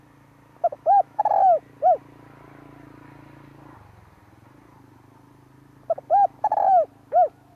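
Spotted dove cooing: two phrases about five seconds apart, each a quick run of four or five arching coos with one longer note among them.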